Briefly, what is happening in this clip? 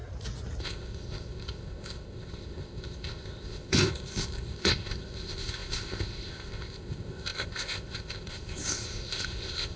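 4Patriots Ready Shovel, a small high-carbon-steel shovel on a long stick handle, digging into leaf-covered forest soil.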